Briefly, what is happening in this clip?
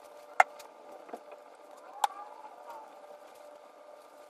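Handling noise from hands working hair dye through hair.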